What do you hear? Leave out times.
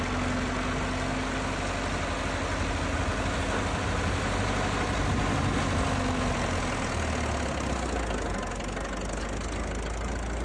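Hanomag tractor's diesel engine running at close range.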